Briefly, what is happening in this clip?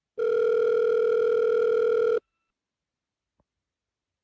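Telephone ringback tone, the line ringing while a call waits to be answered.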